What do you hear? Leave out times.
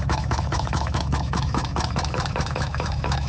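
Brake fluid running through a bleeder hose and dripping into a plastic catch bottle at the caliper during brake bleeding: a fast, irregular patter of small drips and gurgles.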